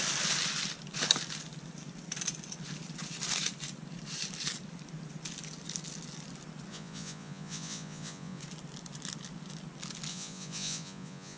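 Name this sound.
plastic bag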